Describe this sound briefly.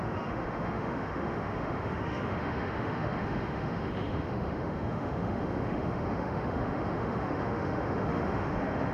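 Steady noise of ocean surf breaking, with wind on the microphone.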